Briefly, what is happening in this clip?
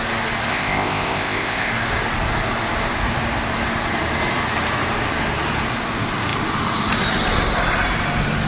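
A motor vehicle's engine running with a steady low hum over road and wind noise.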